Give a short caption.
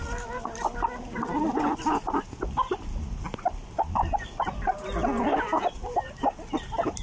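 A flock of chickens clucking.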